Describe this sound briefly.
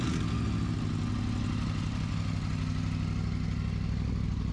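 Yamaha R1 "big bang" (crossplane) inline-four starting: the electric starter cranks briefly.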